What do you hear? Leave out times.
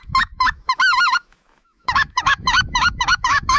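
Geese honking in short runs of calls.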